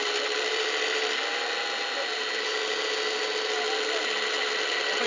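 Hydraulic pump of a 1:14.5 Wedico CAT 345 D radio-controlled excavator running with a steady electric whine as the arm and bucket work.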